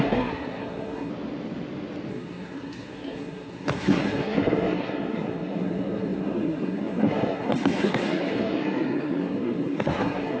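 Aerial fireworks: about seven sharp bangs of bursting shells, the loudest about three and a half seconds in and a quick cluster of three around eight seconds. Each of the bigger bangs is followed by a rushing hiss.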